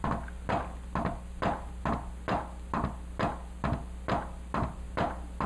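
A hand knocking on a whiteboard, about two sharp knocks a second, tapping out the rhythm of a fourth heart sound (S4 gallop: S4, S1, S2).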